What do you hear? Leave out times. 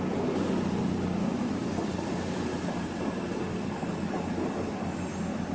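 A Cross Country Class 220 Voyager diesel multiple unit passing through a station, its underfloor diesel engines running over a dense rumble and clatter of wheels on rail.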